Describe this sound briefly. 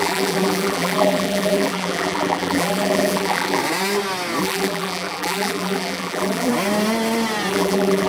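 A row of motocross bikes revving at the starting gate, many engines blipping their throttles over one another so that pitches keep rising and falling.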